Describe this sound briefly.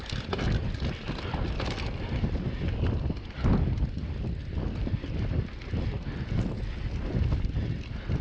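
Wind buffeting the microphone of a handlebar-mounted camera on a cross-country mountain bike ridden fast along a dirt singletrack, with the tyres and frame rattling over bumps in the trail.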